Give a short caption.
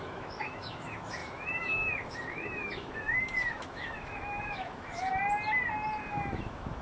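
Songbirds singing: a run of clear, arching whistled notes one after another.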